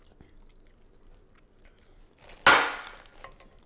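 Shellfish from a seafood boil being broken apart by hand over a plastic bag: small crackles and clicks, then one loud sharp crack about two and a half seconds in that dies away quickly.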